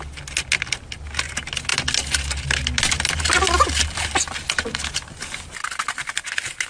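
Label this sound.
handling noise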